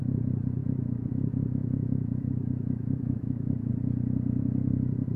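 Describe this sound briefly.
Triumph Street Triple 675's inline three-cylinder engine running steadily at low revs with no exhaust fitted, a deep, even rumble.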